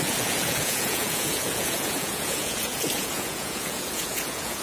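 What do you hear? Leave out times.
Water of a shallow spring-fed stream rushing and splashing over rocks and pebbles in a steady wash.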